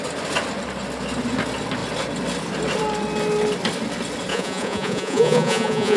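A 1:8 scale ride-on model locomotive runs along its garden track, with a steady rumble of wheels on rail and a few clicks over the rail joints. A whistle-like tone sounds twice, the second time sliding down in pitch.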